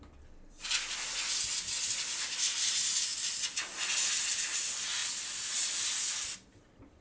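A loud, steady hiss lasting about five and a half seconds, starting and cutting off abruptly, followed by a soft knock.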